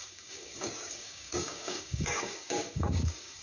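Spatula stirring and scraping a sizzling tempering of onion, chillies and grated coconut in a stainless-steel kadai, with several loud scrapes and knocks against the pan in the second half over a faint sizzle.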